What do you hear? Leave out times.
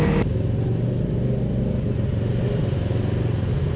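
Polaris RZR side-by-side engine running at low, steady throttle, heard from inside the cab, with a drone that shifts in pitch as it drives.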